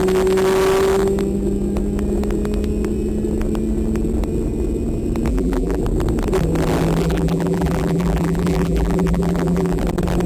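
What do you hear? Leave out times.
Car engine heard from inside the cabin, pulling hard with its pitch climbing slowly.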